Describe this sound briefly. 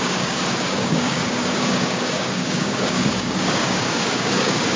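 Bow wave of a boat under way rushing and splashing along the hull, with wind buffeting the microphone and a steady low engine hum underneath.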